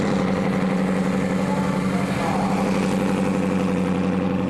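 A truck's engine running loud at a steady speed, holding one even pitch throughout.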